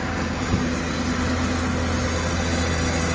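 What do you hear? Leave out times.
Caterpillar 320D excavator's six-cylinder diesel engine running steadily while digging.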